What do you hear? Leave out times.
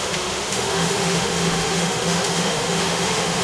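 Road bike tyre spinning on a Wahoo KICKR ROLLR smart roller trainer, powered on in standard mode, with the drivetrain turning.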